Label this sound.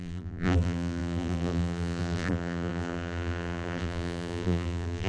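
power window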